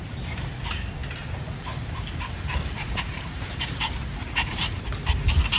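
Small puppies panting and scuffling as they play-fight, with scattered light clicks throughout.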